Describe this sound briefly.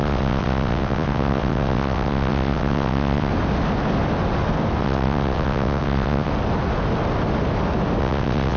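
Loud, steady rush of wind buffeting the microphone of a camera mounted outside a moving van, mixed with the van's road and tyre noise.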